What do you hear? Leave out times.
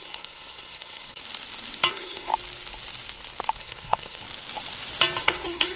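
Onions and celery sizzling steadily in a hot cast iron Dutch oven, with a stick scraping and knocking tomato paste out of a tin can. The can rings in several short clusters of taps.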